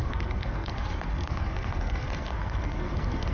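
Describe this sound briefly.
Light rain falling on a pond: many separate drops ticking on the water surface over a steady hiss, with a low steady rumble underneath.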